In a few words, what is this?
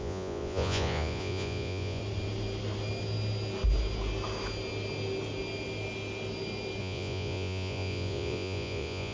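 sliding door motor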